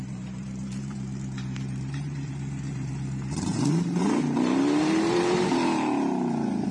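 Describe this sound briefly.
Late-1960s Chevrolet pickup's engine idling.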